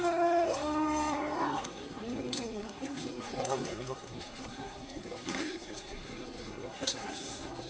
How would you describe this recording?
fleemarket Arkonaplatz, 8.6.2008, 13:30: young man is going to try & buy an old trumpet.